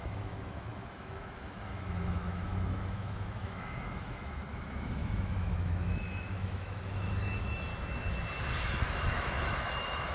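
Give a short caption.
Business jet's turbofan engines passing low overhead on landing approach.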